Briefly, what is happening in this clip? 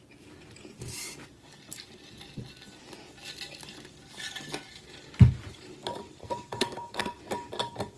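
Close-up chewing of garlic pasta and baked chicken, with scattered light clicks of a fork on a plate.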